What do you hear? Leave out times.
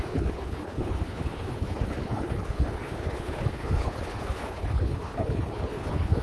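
Small waves washing in over a flat sandy beach.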